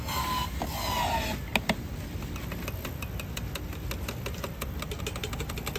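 Electric juicer running with green stalks being pushed through it: a steady motor rumble, joined after a couple of seconds by a fast rattling ticking that gets quicker toward the end.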